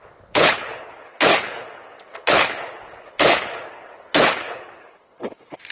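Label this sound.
rifle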